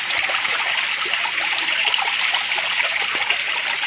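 Shallow forest stream trickling steadily, with faint scattered small ticks over the running water.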